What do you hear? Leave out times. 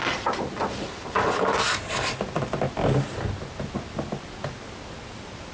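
Pages of a hardcover book being turned by hand.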